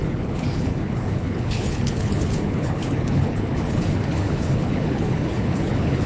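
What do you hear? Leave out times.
Keys jangling in a hand, many small metallic clinks, over a steady low rumble.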